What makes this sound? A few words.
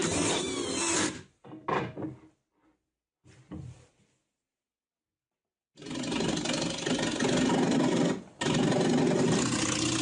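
wood lathe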